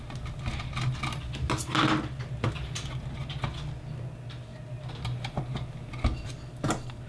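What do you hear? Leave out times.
Scattered small clicks and taps of wires and a screwdriver being worked into a plastic screw terminal block on a controller box.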